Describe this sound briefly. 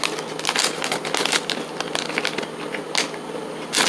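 Plastic protein-bar wrapper crinkling as it is handled and turned over, in scattered clusters of short crackles.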